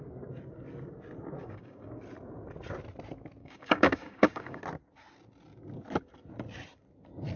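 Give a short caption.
Skateboard wheels rolling over rough concrete with a steady rumble.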